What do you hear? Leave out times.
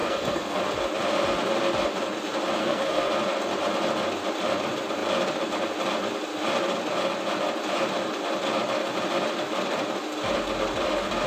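Electric mixer grinder running at full speed, switched on at once, blending apple, dates, almonds, yogurt and chia seeds into a smoothie in its small steel jar. It gives a loud, steady motor whine and churning.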